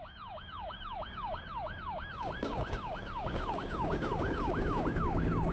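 Police siren on a rapid yelp, about three rise-and-fall wails a second, growing steadily louder. A single sharp click about two and a half seconds in.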